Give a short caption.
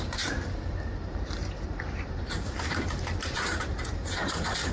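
Racing homing pigeons cooing.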